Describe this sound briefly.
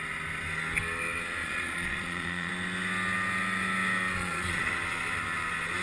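Snowmobile engine running under throttle while riding through snow.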